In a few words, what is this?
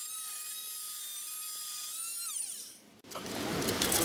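power tool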